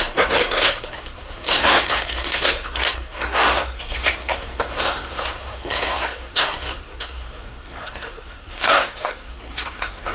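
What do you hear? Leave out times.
Hands placing and pressing small metal weld studs into a soft filler skim coat on a cardboard backing covered in plastic sheeting: scattered light clicks, taps and crinkly rustles, coming irregularly throughout.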